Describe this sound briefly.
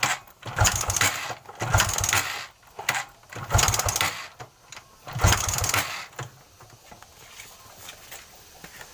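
Suzuki Shogun 125 kick-started again and again, the engine turning over on each of about six kicks without starting.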